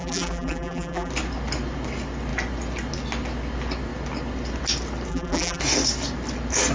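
A person biting into and chewing a piece of braised chicken held in metal tongs, with a few short wet mouth sounds in the second half. There are soft clicks earlier, likely from the tongs.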